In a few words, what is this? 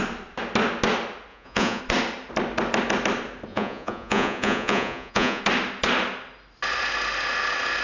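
hammer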